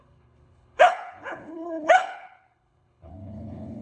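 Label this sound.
dog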